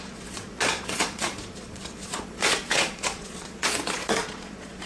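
A deck of tarot cards being shuffled and handled in the hands: irregular sharp card snaps and slaps in small clusters, with quieter rustling of cards between.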